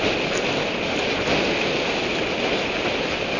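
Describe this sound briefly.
Steady rushing wind and road noise on a Contour HD action camera's microphone, carried on a racing road bike at about 25 mph.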